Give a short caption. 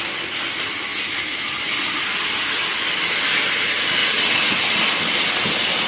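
Battery-powered Plarail (Tomy Trackmaster) toy trains running on plastic track.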